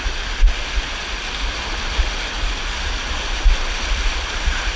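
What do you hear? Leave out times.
Fast river current rushing over a shallow rocky riffle close to the microphone, with irregular low thumps from wading and handling.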